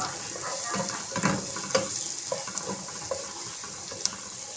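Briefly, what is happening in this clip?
Onion and garlic sizzling in hot oil in a nonstick wok while a wooden spatula stirs, with many small scrapes and taps against the pan.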